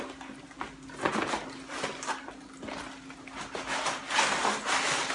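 Packaging being handled and opened: irregular rustling with a few light clicks and knocks, over a faint steady hum.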